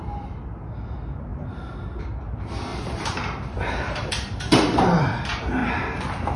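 A weightlifter settling onto a flat bench under a loaded barbell: sharp clicks and knocks from shifting on the bench and gripping the bar. About halfway through comes the loudest sound, a sharp breath whose pitch falls away over half a second, as he braces for the lift.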